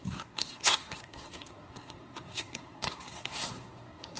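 Foil wrapper of a 1989 Upper Deck baseball card pack crinkling and the freshly opened cards being handled, in a run of sharp crackles and clicks, the loudest about a second in.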